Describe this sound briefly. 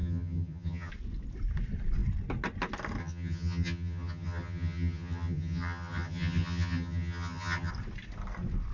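Steady low rumble of wind on the microphone and boat noise at sea, broken by several sharp knocks and bumps from handling on deck.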